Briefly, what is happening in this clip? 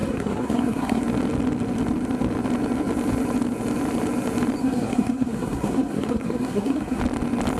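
Steady wind buffeting and road noise while riding in a road-bike peloton, with a constant low hum that holds the same pitch throughout.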